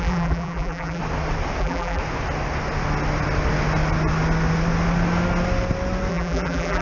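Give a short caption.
Onboard sound of a Spec Racer Ford Gen3 race car at speed: its four-cylinder engine revs up in rising sweeps, with several short drops where it shifts or lifts off.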